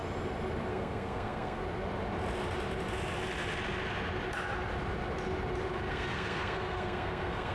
Brussel-Congres, Brussel, België - Brussel Congres Entry Hall
Entry hall of the semi-abandoned Brussel-Congres train station. Trains in the tunnels below, a creaking door leading to the tracks where workmen are working. Towards the end, the climate protesters arrive outside.
Bruxelles, Belgium, 31 January 2019